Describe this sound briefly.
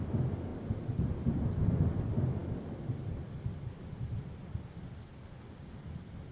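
Thunderstorm ambience: steady rain with rolling thunder.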